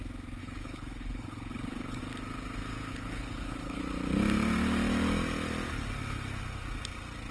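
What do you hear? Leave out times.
Dirt bike engine running while riding a muddy trail.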